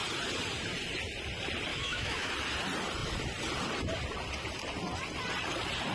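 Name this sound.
sea waves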